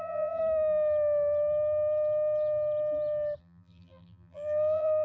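Adolescent Basenji howling: one long, steady, high howl that sinks slightly in pitch and breaks off about three and a half seconds in, then a second howl starts about a second later.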